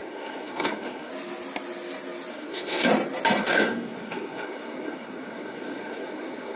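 A stainless steel sheet scraping and clinking against the metal work table of a fiber laser marking machine: a short scrape about two and a half seconds in, then two sharp metallic clinks. The machine hums faintly and steadily underneath.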